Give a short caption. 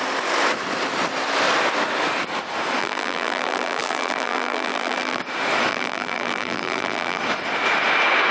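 Boeing 737-800's two CFM56-7B turbofan engines at takeoff thrust through the takeoff roll, lift-off and climb-out.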